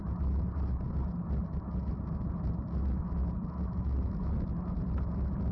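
Steady, loud rumble of a road vehicle heard from on board: engine and road noise with a constant low drone and no changes.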